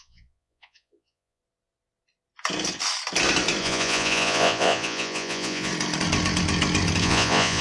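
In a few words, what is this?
chainsaw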